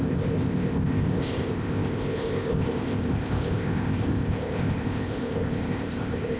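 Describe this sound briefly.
Double-stack intermodal freight cars rolling past: a steady, loud rumble of steel wheels on rail, with a constant hum-like tone running through it.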